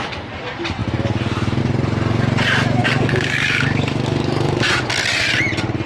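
A motorbike engine running close by, starting up loud about half a second in and holding steady, its fast firing pulses giving a low buzz.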